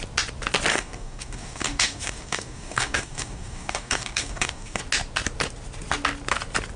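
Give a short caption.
A Pre-Raphaelite tarot deck being shuffled by hand, giving a string of light, irregular card clicks and slaps.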